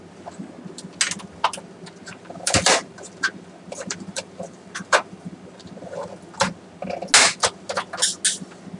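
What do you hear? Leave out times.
Irregular clicks, taps and scrapes of a BenQ MP515 projector's plastic casing being taken apart with a small screwdriver.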